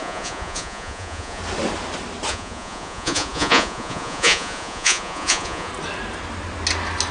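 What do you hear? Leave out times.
Sharp metallic clicks and clinks of a ring spanner being fitted to and turned on the outer crankcase bolts of a Triumph Trident T150V engine, the bolts being nipped up before final torquing. After a quiet start come about ten scattered clicks, irregularly spaced.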